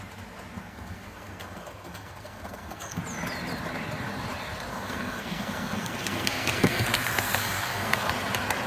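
Model railway train running on the layout: a motor and wheel hum with clicking over the rail joints, growing louder from about two and a half seconds in as the train approaches, then the coaches rolling close past.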